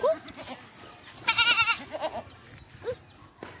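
A goat bleating: one loud, quavering bleat about one and a half seconds in, lasting about half a second.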